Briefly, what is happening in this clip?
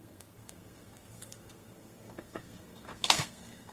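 Hands opening a trading-card hobby box: scattered light clicks and taps of cardboard.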